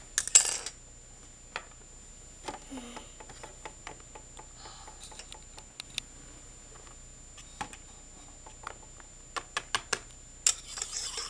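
Plastic toy figures and playset pieces clicking and tapping as they are handled and set down on a hard surface, with a couple of brief rustling scrapes.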